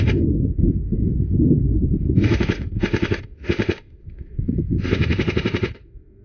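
LCT AK-12 airsoft electric gun with electric blowback firing five short full-auto bursts, a rapid mechanical rattle of the gearbox and blowback cycling, the last burst the longest. Wind buffets the microphone throughout.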